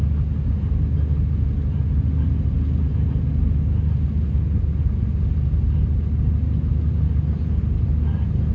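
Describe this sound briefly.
Steady low rumble of an Endeavour diesel railcar running along the line, heard from inside the carriage.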